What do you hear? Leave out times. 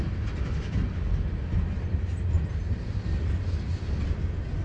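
Freight train rolling along the track: a steady low rumble with clacking of wheels over the rails.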